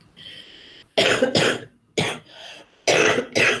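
A person coughing about five times in quick succession, starting about a second in, in two clusters.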